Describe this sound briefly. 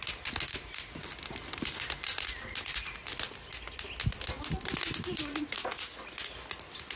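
Dense crackling and popping from saj cooking over an open wood fire.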